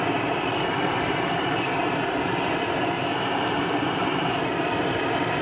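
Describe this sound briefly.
Handheld gas blowtorch running with a steady hiss, its flame played into firewood to get the cooking fire going.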